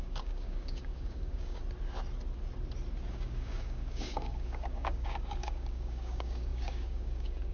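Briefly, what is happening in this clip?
A steady low background hum, with a faint higher tone held above it, under scattered light clicks and knocks from the high-pressure fuel pump and its line being handled and fitted back onto the engine.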